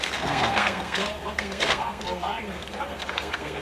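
Indistinct, quiet conversation among several people in a room, over a faint steady hum.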